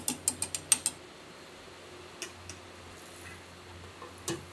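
Metal spoon clattering against a wire fry basket full of shrimp in a deep fryer: a quick run of about eight sharp metallic clicks in the first second, then a few scattered clicks, one louder near the end, over a low steady hum.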